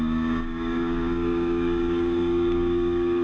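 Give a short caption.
Sport motorcycle's engine running at part throttle, heard from onboard with wind rush. Its pitch rises and falls gently.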